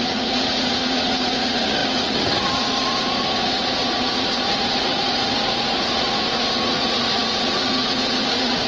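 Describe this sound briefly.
A concrete mixer truck and a concrete pump running together while the truck's drum unloads concrete into the pump's hopper: a steady mechanical drone with a held low hum. Faint whining tones rise slightly in pitch now and then.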